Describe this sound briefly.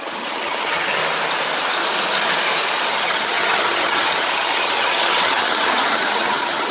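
Lionel model trains and layout accessories running: a steady mechanical whir and rumble of toy train motors and wheels on the track.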